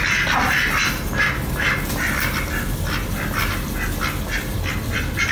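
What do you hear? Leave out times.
Domestic ducks quacking.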